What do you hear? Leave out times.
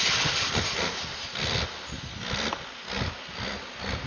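Diesel pulling tractor at full load dragging a weight sled, its engine pitch dipping and climbing several times as it pulls.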